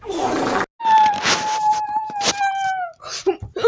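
A short rush of noise, then one long high-pitched cry held steady for about two seconds that drops in pitch at the end, followed by short choppy sounds near the end.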